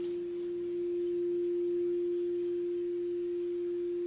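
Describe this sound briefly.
A crystal singing bowl sounding one steady pure tone that swells and dips in slow waves.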